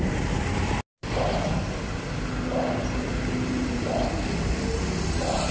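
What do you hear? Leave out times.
Road traffic with a steady low rumble.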